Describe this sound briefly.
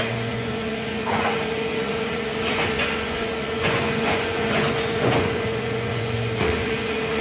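Concrete block production line running.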